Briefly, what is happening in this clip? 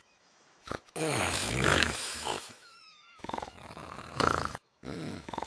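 Dog-like growls and gruff barks in short bursts.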